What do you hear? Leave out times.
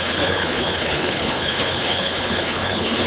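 Small CY80 tiller's 78.5 cc air-cooled two-stroke engine running steadily while tilling, a constant drone with a slightly wavering higher whine.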